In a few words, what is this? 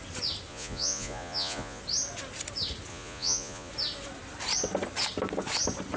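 vegetable preparation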